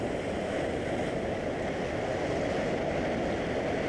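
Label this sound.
ocean waves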